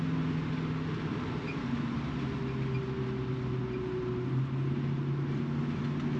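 Ford 289 V8 of a 1965 Mustang fastback running steadily on the road, heard from inside the car over tyre and road noise. The engine's hum drops slightly in pitch about one and a half seconds in.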